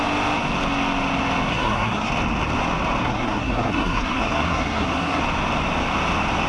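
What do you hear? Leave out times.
Street stock race car's engine at racing speed, heard from inside the car: loud and continuous, its pitch rising and falling with the throttle as it laps.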